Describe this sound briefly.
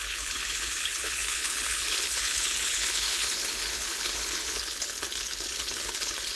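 Freshwater eel sizzling in oil on a hot waffle-maker plate: a steady, dense frying crackle.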